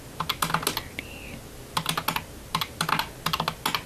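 Fingers tapping the plastic keys of a desktop calculator, entering figures in four quick runs of clicks.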